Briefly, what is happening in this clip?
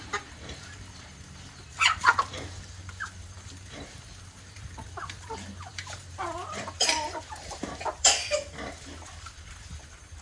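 Flock of chickens clucking as they feed.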